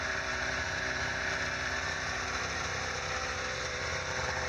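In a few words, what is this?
snowmobile engine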